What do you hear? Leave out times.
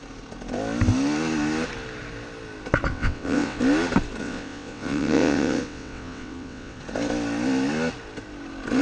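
Dirt bike engine revving up and dropping back over and over as it is ridden on a trail.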